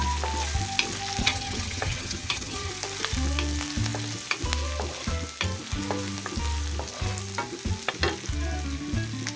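Grated ginger and green chillies sizzling in hot ghee in a kadhai, stirred with a wooden spatula that scrapes and clicks against the pan.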